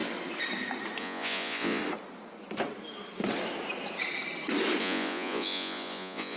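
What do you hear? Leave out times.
Table tennis rallies: the ball clicking back and forth between rackets and table in quick runs of sharp ticks, echoing in a large hall.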